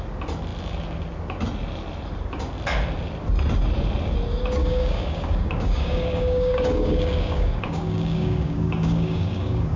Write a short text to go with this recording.
glockenmechanik aufgenommen im glockenturm, mittags, soundmap nrw: social ambiences/ listen to the people - in & outdoor nearfield recording